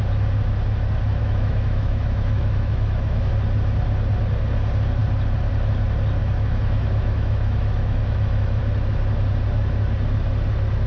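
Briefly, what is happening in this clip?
Dump truck's diesel engine running steadily, heard from inside the cab as a loud, even low rumble.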